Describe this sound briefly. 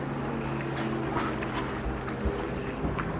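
A boat motor running at low speed with a steady hum.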